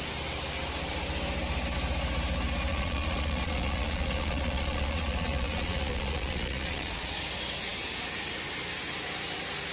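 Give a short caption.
Plastic pelletizing line machinery running.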